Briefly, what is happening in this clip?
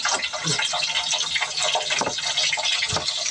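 Julienned ginger sizzling and crackling in hot cooking oil in a pan.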